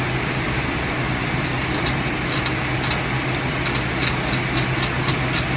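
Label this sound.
wood carving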